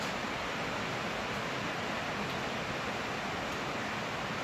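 Steady, even rushing noise with no break, with a few faint clicks over it.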